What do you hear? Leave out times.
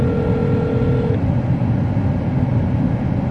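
Telephone ringback tone heard through the phone.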